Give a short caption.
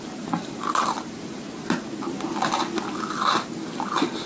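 Someone biting and chewing an Oreo sandwich cookie close to the microphone: a scatter of short, sharp crunches with fainter chewing between them.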